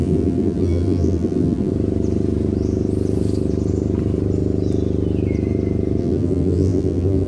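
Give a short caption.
A steady low hum made of many even tones, unchanging in pitch and level, with a few faint short high chirps or rustles over it.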